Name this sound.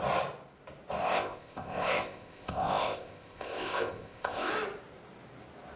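hand file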